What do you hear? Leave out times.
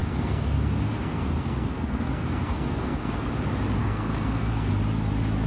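Road traffic.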